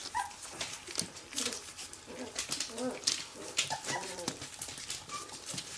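Orphaned puppy whimpering in a string of short, high squeaks while rooting its nose into a cat's flank, the nuzzling an orphaned puppy does when seeking to suckle. Small clicks and crinkles of newspaper underfoot run beneath it.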